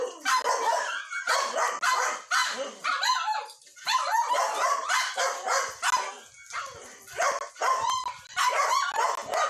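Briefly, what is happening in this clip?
Toy poodle whining and yipping over and over in short high calls while being bathed.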